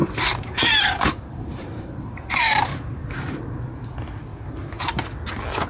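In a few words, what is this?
cat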